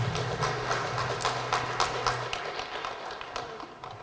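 A thump, then a faint run of light, irregular taps, about four a second, dying away toward the end, with a low hum under the first half.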